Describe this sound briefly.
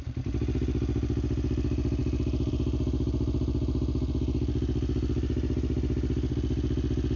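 A quad bike's engine idling steadily.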